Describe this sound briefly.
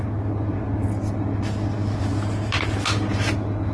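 A page of a hardcover picture book being turned by hand.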